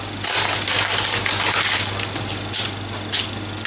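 Crisp, irregular crackles and clicks of baking paper rustling as hands press and fold pizza dough in a paper-lined metal tin: a quick run of them about a second in, then three single ones spaced apart near the end.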